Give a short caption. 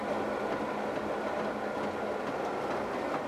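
Heavy machinery running steadily: a constant low hum under a dense, continuous mechanical rattle.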